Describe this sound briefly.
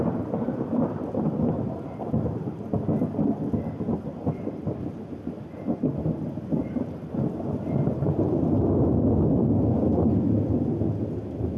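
Thunder rolling over steady rain in a thunderstorm.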